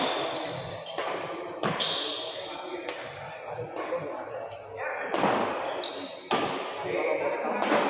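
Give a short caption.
Badminton rally.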